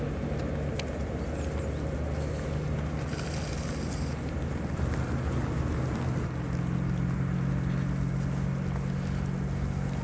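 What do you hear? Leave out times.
Coburger Fuchs and Schoonebeker ewes and lambs bleating now and then.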